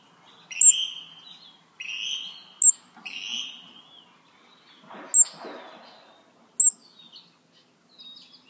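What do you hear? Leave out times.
Baby hummingbird chipping.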